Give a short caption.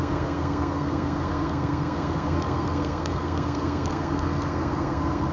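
City route bus's diesel engine running steadily, heard from inside the passenger cabin, with a faint steady whine above the engine sound.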